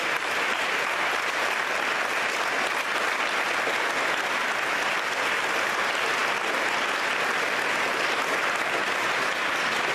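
A congregation applauding steadily, many hands clapping in a dense, even patter.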